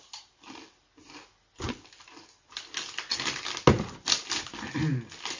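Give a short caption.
Foil Doritos bag crinkling and rustling as a hand digs into it, among scattered clicks and handling noises.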